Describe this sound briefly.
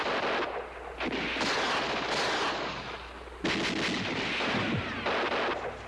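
Battle gunfire on a 1960s TV war drama's soundtrack.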